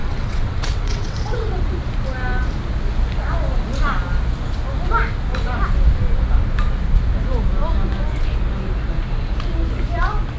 新瓦屋客家文化保存區, Zhubei City - In the small square
In the small square, Traffic sound, sound of the birds, Child, Footsteps
Hsinchu County, Taiwan, 7 May 2017